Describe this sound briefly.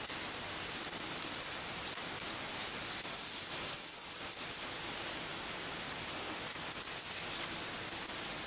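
Palm leaf strips rustling and crackling faintly as gloved hands bend them and slide them through a fold. The rustling comes in irregular spurts, with a few sharp ticks.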